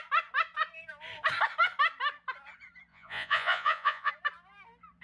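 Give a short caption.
A woman laughing hard in about four bursts of quick, high-pitched ha-ha pulses, with short breaths between them.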